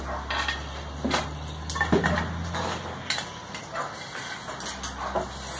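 Gloved hands working a chunk of Kaowool ceramic-fibre blanket and refractory lining off a gas forge's steel end piece and over its retaining posts: scattered scrapes, rustles and light clinks of the metal piece on the wooden bench, over a low steady hum.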